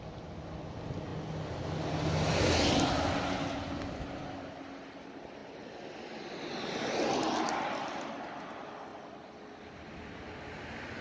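Road traffic passing by: two vehicles go past, one about two and a half seconds in and one about seven and a half seconds in, each building to a rushing peak and fading away.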